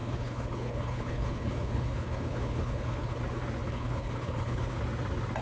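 A steady low hum under an even hiss, with no distinct knocks or clicks.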